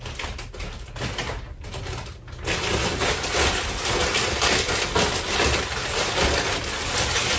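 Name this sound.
plastic bag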